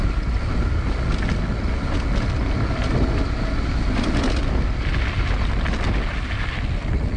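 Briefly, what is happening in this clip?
Wind buffeting the microphone and the rumble of riding along a rough rural concrete road.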